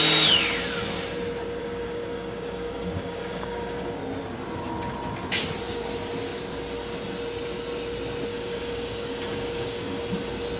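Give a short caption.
Steady hum of a moving M7 railcar heard inside its restroom.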